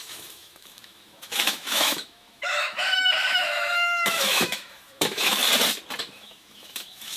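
A long-handled tool scrapes and pushes loose soil across a brick oven floor in rough strokes. About two and a half seconds in, a rooster crows once for about a second and a half.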